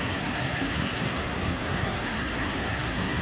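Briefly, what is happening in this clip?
Blast furnace cast house during tapping, with the tap hole open and flaming: a loud, steady roar and hiss.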